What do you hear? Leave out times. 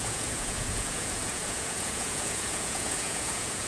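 Steady hiss of rain falling on the rooftops.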